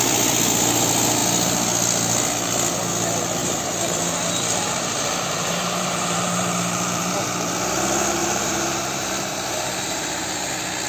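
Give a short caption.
Solis tractor engine working under load as it pulls a harrow through the field.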